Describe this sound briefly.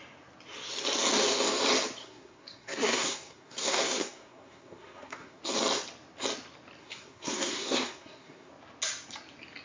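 Spicy jajang ramen noodles slurped in a string of short bursts.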